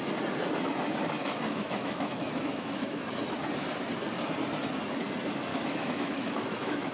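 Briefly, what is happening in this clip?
Double-stack intermodal container well cars of a freight train rolling past: a steady rumble of steel wheels on rail with a clickety-clack from the wheels over the track.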